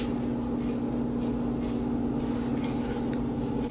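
Steady low hum of room tone, with a few faint small clicks and taps as a knife cuts through a soft African violet leaf stem on a table and the leaf is set down, the sharpest tap near the end.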